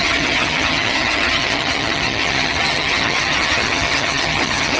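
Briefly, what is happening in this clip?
Band sawmill running with its band blade cutting lengthwise through a large teak log: a steady, even hiss of blade through wood over the machine's hum.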